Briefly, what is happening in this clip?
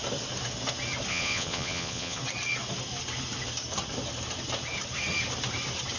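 Automated motor-part assembly machine running: a steady low hum with air hiss and small mechanical clicks, broken by clusters of short high chirps as the actuators move.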